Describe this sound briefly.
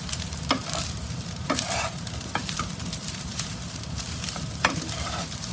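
A spatula stirring and scraping fried rice in a nonstick frying pan over a steady sizzle.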